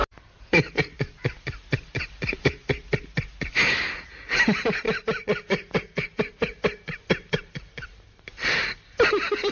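A man laughing hard in a long run of quick, short 'ha' pulses, about five a second, with two loud gasping in-breaths between the runs.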